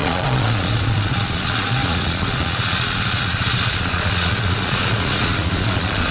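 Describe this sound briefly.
Gas welding torch burning with a steady, loud roar as its flame works on steel, with a low rumbling hum underneath.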